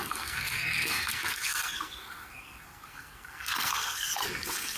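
A hooked pike splashing and thrashing at the water's surface as it is played in on a rod. The splashing grows louder from about three and a half seconds in.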